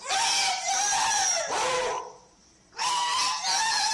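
A child screaming close to the microphone: two long, loud, high-pitched screams, the second starting about three seconds in.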